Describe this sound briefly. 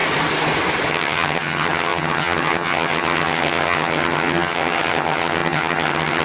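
Shallow rocky creek running over stones close to the microphone: a steady, even rush of water.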